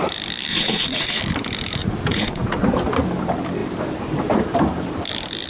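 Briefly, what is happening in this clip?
Multiplier fishing reel being wound in, its ratchet clicking in a fast, dense rattle.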